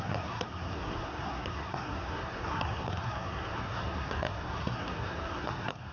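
Light rain on an open umbrella overhead: heavier drops tap on the canopy at irregular moments over a steady hiss of rain and running runoff water.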